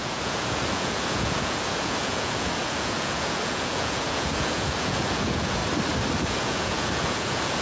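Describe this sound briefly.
Floodwater of Taughannock Creek rushing steadily after heavy rain.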